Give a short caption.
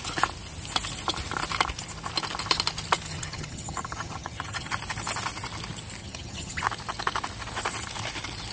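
Ducks feeding from a metal bowl of dry pellets: bills pecking and scooping through the feed make quick, irregular clicks and rustles.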